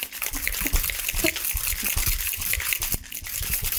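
Metal cocktail shaker shaken hard and fast: a rapid, even rhythm of the Ramos Gin Fizz mix sloshing and slapping inside the tin. The hard shake whips the egg white and cream into the drink's foam.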